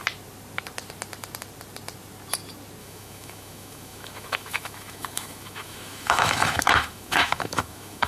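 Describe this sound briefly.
Small painted wooden toy pieces being handled: light clicks and taps as blocks knock together and against a wooden board, with a few louder, brief scraping rasps as pieces are slid and pushed into place.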